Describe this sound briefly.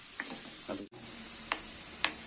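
Chopped onion, curry leaves and spices sizzling gently in oil in a non-stick frying pan.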